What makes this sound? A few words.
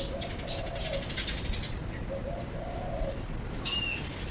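bird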